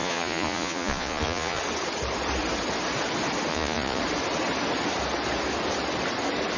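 Steady splashing of water as a swimmer swims backstroke down a pool lane, arms and kicking feet churning the surface.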